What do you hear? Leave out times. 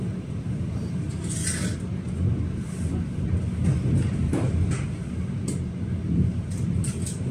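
Steady low rumble of a commuter electric train running, heard from inside the carriage.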